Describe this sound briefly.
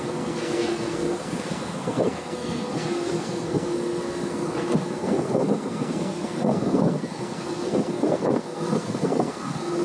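Komatsu tracked excavator running close by at demolition work.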